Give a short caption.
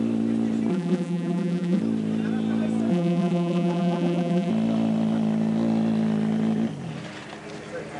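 Škoda Octavia WRC rally car's turbocharged four-cylinder engine idling steadily, with a low even hum.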